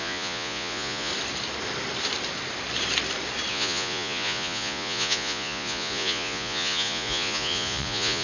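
Outdoor ambience: a steady hiss of background noise with scattered faint ticks and a few short, high chirps, the chirps around the middle and near the end.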